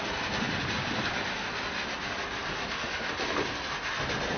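Tunnel boring machine's cutter head grinding through a weak concrete and fibreglass shaft wall at breakthrough: a steady, noisy grinding rumble with a few faint knocks.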